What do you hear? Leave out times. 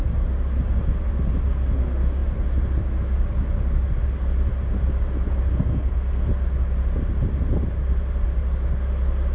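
A log truck's diesel engine idling with a steady low rumble.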